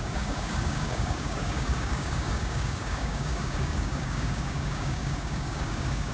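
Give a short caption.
Engine of a 2010 BMW 3 Series under hard acceleration on a race track, heard from inside the cabin.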